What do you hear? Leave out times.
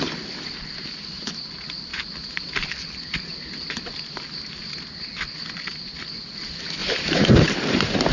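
Rustling and crunching in dry forest leaf litter from footsteps and handling, in irregular clusters, over a steady high-pitched drone of insects.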